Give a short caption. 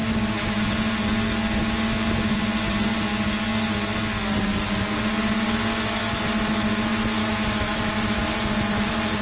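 Multirotor camera drone hovering.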